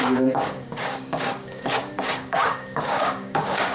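Plastic spreader scraping over fiberglass cloth laid in spray adhesive on an EPP foam fuselage, smoothing it flat in short rasping strokes, about two a second.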